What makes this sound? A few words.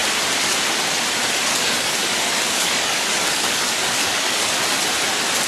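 rain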